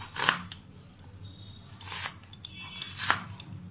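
Large kitchen knife slicing through a raw onion onto a plastic chopping board: four separate crisp cuts, unevenly spaced.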